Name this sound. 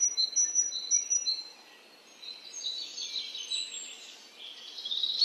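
birds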